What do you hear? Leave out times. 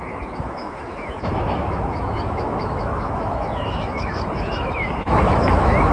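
Open-air ambience of wind rumbling on the microphone, with small birds chirping throughout.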